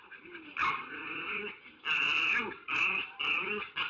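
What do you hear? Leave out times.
Dog whining and grumbling in a series of short vocal bursts, about half a dozen, each rising and falling in pitch.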